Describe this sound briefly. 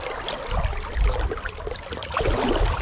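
Dunajec river water rushing and splashing steadily.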